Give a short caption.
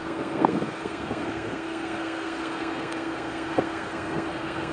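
Embraer E195 jet airliner running during pushback: a steady hum over a background haze of noise.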